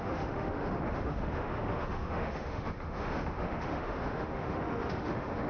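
Loud, steady wind rushing over the microphone of a camera held on a moving steel roller coaster, with the deep rumble of the train running on its track underneath.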